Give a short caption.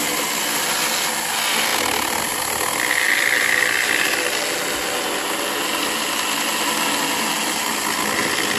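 Saker mini cordless electric chainsaw running, its chain cutting through a dry log.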